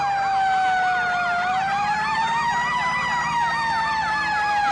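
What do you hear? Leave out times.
Fire truck sirens wailing: one siren rises and falls slowly and steadily.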